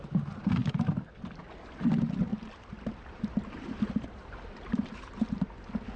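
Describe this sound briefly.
Shallow stream water sloshing and splashing irregularly, in uneven bursts, as it is churned by wading and scooping for fish by hand.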